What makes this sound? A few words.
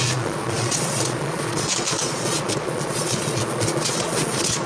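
power tool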